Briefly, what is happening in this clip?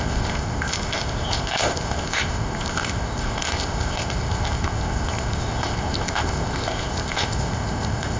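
A dog chewing raw young beef ribs, the soft bones crunching and cracking in irregular sharp bites.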